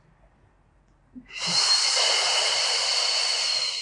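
A long, steady breath blown out through the mouth, starting about one and a half seconds in and lasting about three seconds. It is a deliberate Pilates exhale, made while drawing the abdominal muscles in.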